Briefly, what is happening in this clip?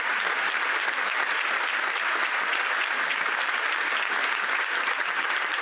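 Audience applauding steadily, a dense sustained clapping from many hands.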